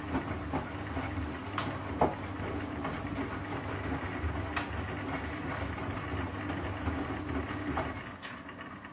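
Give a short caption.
Bendix 7128 washing machine tumbling its wash.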